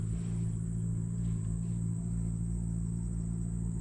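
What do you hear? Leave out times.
An engine running steadily, giving an even, low drone that holds one pitch without revving.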